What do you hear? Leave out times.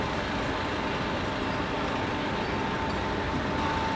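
Doosan forklift running steadily while working.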